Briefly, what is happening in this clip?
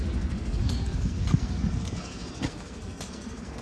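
Footsteps of a person walking over pavement and grass, as scattered soft taps over a steady low rumble.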